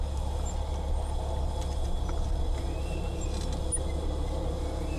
Fisksätra Marina - Au vent sur le Ponton